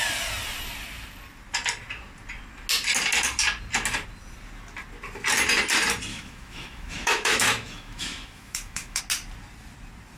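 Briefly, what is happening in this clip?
Router spindle motor of a woodworking mortise-and-tenon machine, fitted with an 8 mm cutter.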